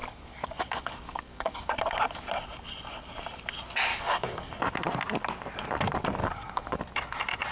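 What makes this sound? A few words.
dog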